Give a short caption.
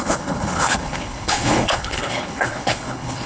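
Small clicks and taps of a tool and fingers handling parts on an opened laptop's mainboard and plastic chassis.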